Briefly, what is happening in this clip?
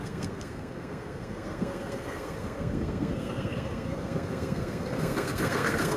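Steady rumble of a moving road vehicle with wind noise on the microphone, heard during a road ride.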